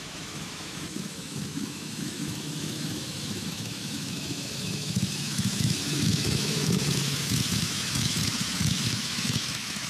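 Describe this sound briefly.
TOMIX N-gauge model train (733 series 3000 EMU) running around the track.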